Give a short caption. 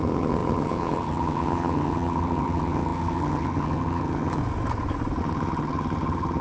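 Four-stroke trail motorcycle engine running under way, its revs rising and falling again and again.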